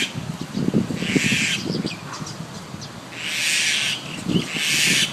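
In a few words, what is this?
mynah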